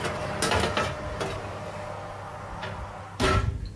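A metal baking tray being slid off an oven rack and handled, with a few light knocks and scrapes, then one loud metallic clunk about three and a half seconds in.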